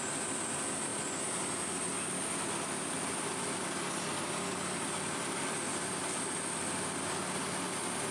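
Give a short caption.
Dynamic WT9 ultralight's engine and propeller droning steadily in cruise flight, heard from inside the cockpit, with a constant rush of airflow and a faint high whine over it.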